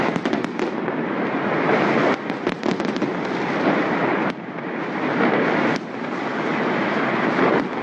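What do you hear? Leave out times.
Firecrackers and fireworks going off without pause.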